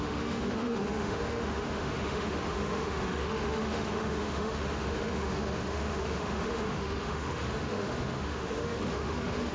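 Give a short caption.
Honey bees buzzing at a hive entrance: a steady, dense hum of many bees flying in and out at once with busy foraging traffic.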